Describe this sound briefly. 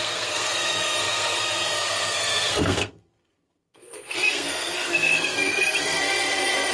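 Cordless drill with a 5 mm bit boring through a metal tube, running steadily in two spells, each ending in a brief loud burst before the drill stops.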